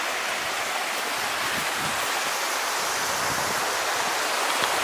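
Steady rush of flowing stream water, an even hiss with little low rumble.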